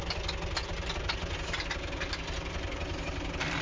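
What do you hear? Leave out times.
UTB Universal 445 DT tractor's diesel engine running steadily, heard from inside the cab, with scattered light clicks and rattles.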